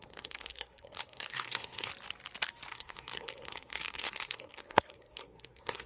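Crinkly plastic wrapper of a trading-card booster pack being handled, rustling and crackling irregularly with many small clicks. A single sharp tap about four and a half seconds in is the loudest sound.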